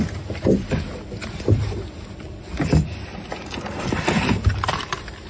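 Hands rummaging in a car's engine bay: scattered light knocks and rustling.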